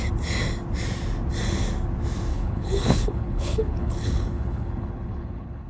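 A person breathing heavily in quick, airy breaths, about two a second, over a low steady rumble. The breaths stop about five seconds in and the rumble fades out.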